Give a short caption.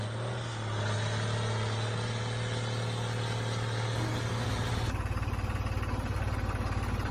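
A motor running steadily with a low hum.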